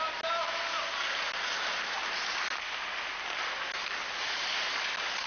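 A steady, noisy din with indistinct voices and occasional sharp clicks.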